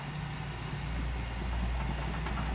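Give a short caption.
Diesel engines of hydraulic crawler excavators running steadily as the machines work in deep mud, with a few short knocks and squeals from the working machines.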